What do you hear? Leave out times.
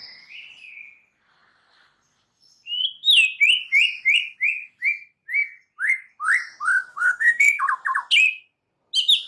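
White-rumped shama (murai batu) singing. A few soft chirps come first.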